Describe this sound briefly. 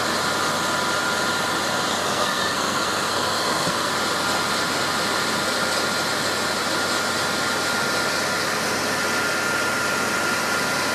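Fire truck engines driving their water pumps at a steady speed, with the rush of water jets from the roof-mounted monitors. The noise is even and unbroken, with a steady whine running through it.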